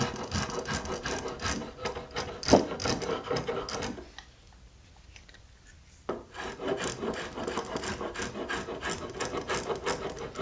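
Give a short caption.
Hand tools shaping a Spanish cedar guitar neck: stretches of scraping strokes broken by two pauses with a few knocks.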